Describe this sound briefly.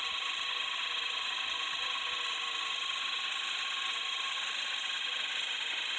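The small electric motors of a popsicle-stick tandem-rotor model helicopter whining steadily as they spin its two rotors.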